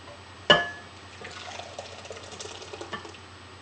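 A sharp clink about half a second in, then thin green blended salsa of tomatillos, greens and broth pouring from a blender jar into a glass bowl.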